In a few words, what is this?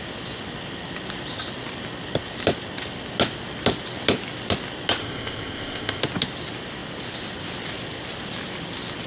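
wood chopping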